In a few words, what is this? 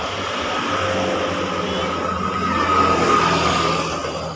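traffic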